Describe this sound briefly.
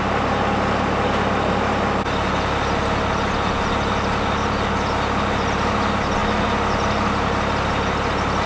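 Heavy diesel engine of a rough terrain container handler running steadily under load as it lifts a helicopter hulk on slings.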